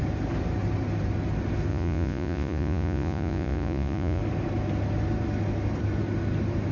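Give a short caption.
Heavy diesel road-construction machinery running steadily, a constant low hum without change in pitch or level.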